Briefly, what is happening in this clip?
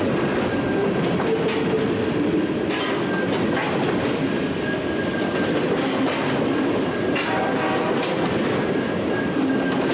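Freight cars of a long mixed train rolling past: a steady rumble of steel wheels on rail, irregular clicks as wheels cross rail joints, and a thin, steady high squeal.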